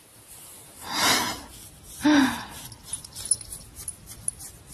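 A woman's long breathy sigh about a second in, followed by a short, loud voiced sound, then faint light clicks and ticks.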